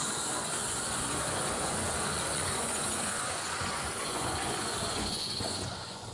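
Roundhouse live steam locomotive running on vintage Hornby O gauge tinplate track, hissing steam as it comes along the rails. The sound changes near the end as it passes close by.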